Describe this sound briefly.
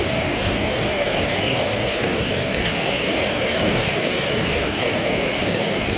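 Steady rush of creek water, an even hiss that holds unchanged.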